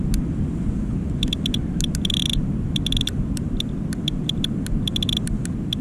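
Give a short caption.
Strong wind buffeting the microphone as a steady low rumble, with sharp high clicks and ticks coming in irregular clusters.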